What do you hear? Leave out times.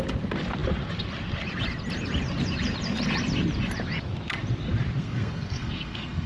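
Songbirds singing in short repeated chirping phrases over a steady low rumble.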